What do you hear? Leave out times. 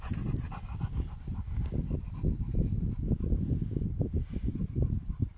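A German Shepherd-type dog panting while it walks on the lead, over a loud, uneven low rumble.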